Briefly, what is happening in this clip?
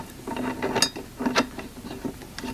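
Scattered small metallic clicks and rubbing as a lock nut is fitted and turned by hand onto a blade mounting in an Autoprop H6 propeller hub.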